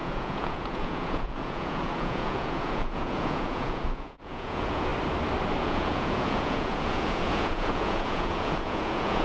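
Wind buffeting the camera's microphone: a loud, steady rushing rumble that drops away for a moment about halfway through, then comes straight back.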